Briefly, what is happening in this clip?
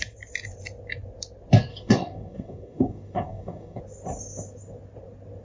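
Small clicks and taps of an iPhone XR's screen flex cables being pressed onto their connectors and the phone being handled on a work mat.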